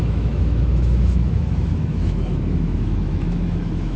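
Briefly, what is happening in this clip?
Engine and road noise inside a car's cabin while driving in traffic: a steady low rumble that swells and eases as the car speeds up and slows.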